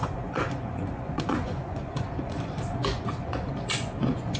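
Hard candy beads of a candy bracelet crunching and cracking between teeth as they are bitten off the wrist: about five sharp, separate cracks, a second or so apart.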